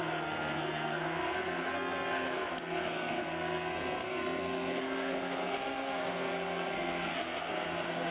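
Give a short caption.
John Deere 322 garden tractor's engine running steadily as the tractor pushes gravel with its front blade.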